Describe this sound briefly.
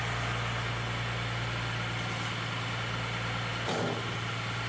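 John Deere 3350 tractor's diesel engine idling steadily.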